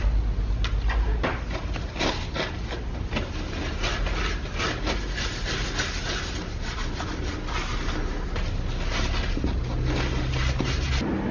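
Paper towel soaked in alcohol rubbing over a polished steel hatchet head to degrease it: a quick run of soft, hissy wiping strokes that stops suddenly near the end.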